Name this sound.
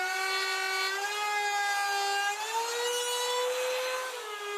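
router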